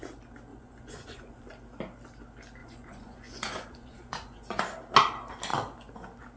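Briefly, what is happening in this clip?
Eating sounds: chewing and biting meat off pork back ribs.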